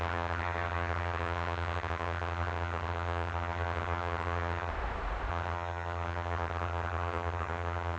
Kortowo, Olsztyn, Polska - City at night